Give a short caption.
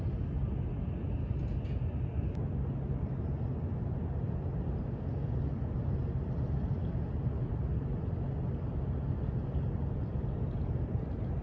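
Steady low rumble of city harbor background noise, with no distinct events.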